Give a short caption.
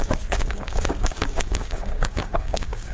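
Close-miked wet mouth and jelly sounds of eating a soft blue crystal jelly: many irregular sticky clicks and smacks as it is pulled, spooned and chewed.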